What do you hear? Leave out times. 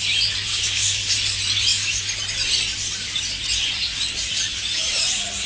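A flock of budgerigars chattering, a dense, unbroken din of many short chirps and squawks overlapping, with a low steady hum underneath.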